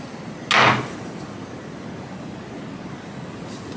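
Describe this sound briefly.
Metal parts of a refrigerator compressor's piston pump clinking as they are handled and worked loose during disassembly.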